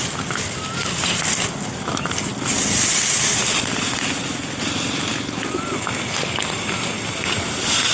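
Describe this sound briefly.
Dry, cut wheat stalks rustling and crackling as they are gathered up by hand into heaps for sheaves, with a few short bird chirps.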